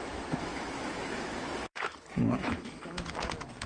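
Shallow river flowing over stones with a steady rush, cut off sharply just before halfway. About half a second later comes one short, loud, low vocal sound, followed by a string of sharp clicks.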